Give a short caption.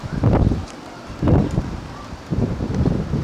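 Gusty storm wind buffeting the camera microphone.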